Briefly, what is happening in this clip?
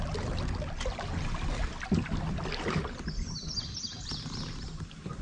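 Sounds of a kayak on the water: a steady low rumble with faint scattered clicks and knocks from rod-and-reel handling.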